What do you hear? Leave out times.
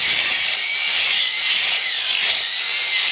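Angle grinder with a cutoff wheel cutting through the copper windings of a small transformer clamped in a vise. It starts and stops several times, and is loudest with a wavering whine in the last cut before winding down.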